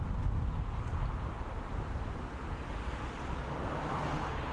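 City street traffic: a steady rumble of cars going by, swelling a little about four seconds in.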